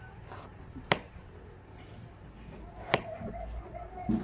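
Knife cutting peeled potatoes into small pieces on a plastic cutting board: three sharp taps of the blade on the board, about two seconds apart.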